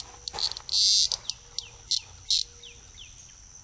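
Male cicada buzzing from its tymbals in short, separate high bursts as it is pulled off the fingers and let go; the loudest burst comes about a second in, and the last about halfway through. A few faint falling chirps follow shortly after.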